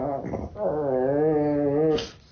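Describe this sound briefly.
A Pekingese dog growling in play with another dog.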